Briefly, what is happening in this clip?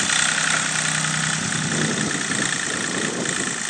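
Iseki TU-155 compact tractor's small diesel engine running while it pushes earth with its front dozer blade, the engine note shifting in pitch with the throttle and load.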